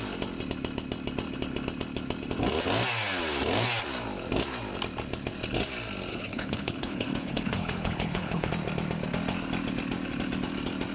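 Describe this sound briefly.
Husqvarna 266 two-stroke chainsaw (50 mm piston, 34 mm stroke) idling.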